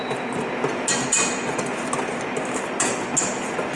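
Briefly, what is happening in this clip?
Wire whisk stirring dry gram flour in a stainless steel bowl, with about five sharp metallic clinks where the wires strike the bowl's side.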